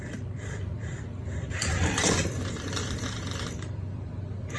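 A small motorized cat toy rattling across a hardwood floor as a kitten chases it, with a sharp knock about two seconds in.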